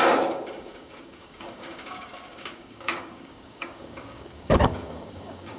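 Gas radiant heater being lit: a sharp metallic clank that rings briefly, a few light clicks, then a low whump about four and a half seconds in as the burner catches.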